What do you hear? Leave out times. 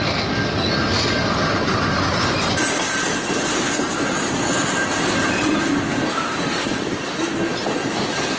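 Freight train cars rolling past, steel wheels clacking over the rail joints.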